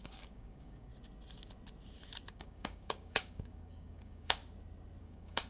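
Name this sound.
card holder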